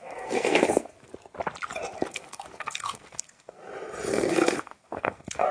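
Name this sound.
noodle slurping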